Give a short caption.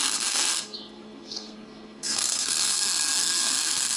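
Electric arc welding.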